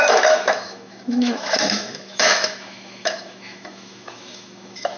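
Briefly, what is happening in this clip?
A whisk stirring chicken broth in a glass measuring cup, giving many light quick clicks against the glass.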